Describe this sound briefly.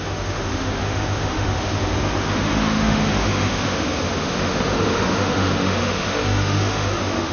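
DJI Agras T50 agricultural spraying drone's rotors running at flight speed, lifting off and flying overhead.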